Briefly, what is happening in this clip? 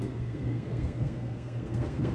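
Seoul Subway Line 4 electric train heard from inside the carriage, running with a steady low hum and rumble and a few louder clunks from the wheels over the track as it pulls in alongside a station platform.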